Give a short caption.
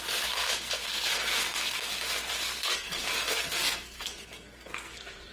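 Thin clear plastic bag crinkling as it is pulled off a toy Poké Ball.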